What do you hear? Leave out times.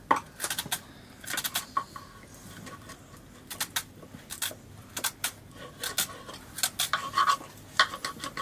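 A knife blade cutting and scraping through raw pumpkin.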